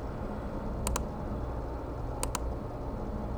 Sound effects > Objects / House appliances
CMPTKey-Blue Snowball Microphone Logitech M187 Mouse, Clicking Nicholas Judy TDC
A Logitech M187 computer mouse clicking.